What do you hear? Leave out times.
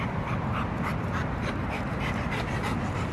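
Black labrador panting in a steady rhythm of short breaths, over a steady low background rumble.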